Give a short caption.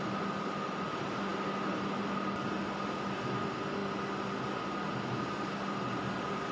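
Machinery of a running soya chunks production plant: a steady, dense mechanical din of motors and conveyors, with a constant high whine and a low hum throughout.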